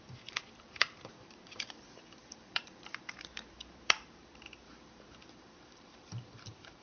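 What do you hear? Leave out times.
Scattered light clicks and taps of hard plastic action-figure parts being handled and worked loose, at an irregular pace.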